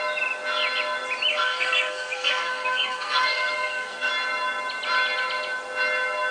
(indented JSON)
{
  "title": "neoscenes: Volker's patio in spring",
  "date": "2008-04-25 15:09:00",
  "latitude": "50.92",
  "longitude": "7.18",
  "altitude": "159",
  "timezone": "Europe/Berlin"
}